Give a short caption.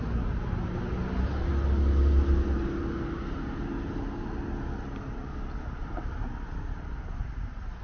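Road traffic: a car drives past on the adjacent street.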